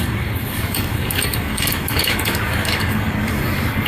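Scattered metallic clicks and clinks of a steel ratchet wrench being fitted onto a spark plug socket and handled on an air-cooled engine's finned cylinder head.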